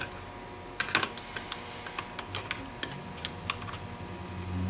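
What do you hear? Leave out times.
Irregular small clicks and taps of a laptop hard drive and its mounting parts being handled and fitted into an opened MacBook Pro case, over a faint steady hum.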